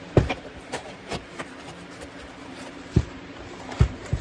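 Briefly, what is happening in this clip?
Tools being handled: a dozen or so short, sharp knocks and clanks at irregular intervals as pieces are picked up and set down, over a faint steady hum.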